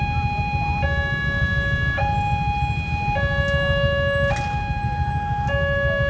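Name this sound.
crossing alarm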